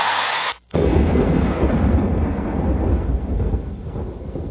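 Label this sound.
rumble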